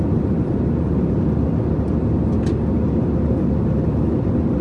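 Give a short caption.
Steady drone of an Airbus A320-214's CFM56-5B4/P turbofans and airflow, heard from inside the economy cabin, with a faint steady whine running through it.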